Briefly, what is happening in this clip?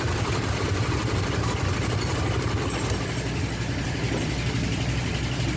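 Single-cylinder diesel engine of a homemade three-wheel công nông farm truck running steadily.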